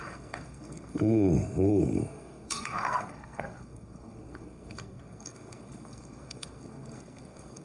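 A long metal spoon stirring a pot of simmering steak étouffée, with light scrapes and clinks of metal against the pot. A man makes two short voiced sounds about a second in, and the stirring grows faint and sparse in the second half.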